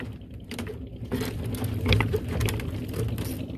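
Water splashing and sloshing, with scattered small clicks and a short, sharp noise near the end.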